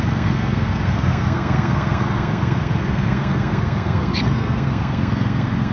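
A steady low engine hum, like a motor vehicle running, with a few short high chirps from about three and a half seconds in.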